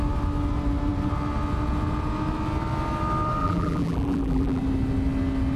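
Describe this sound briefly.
2021 Honda Fireblade SP's inline-four engine running at high revs on track, heard over heavy wind rush.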